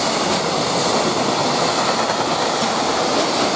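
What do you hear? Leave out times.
A JR Freight container train passing behind an EF210 electric locomotive.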